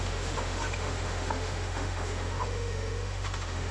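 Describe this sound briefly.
Diesel engine of heavy earthmoving machinery running steadily, with scattered clanks and rattles over the rumble.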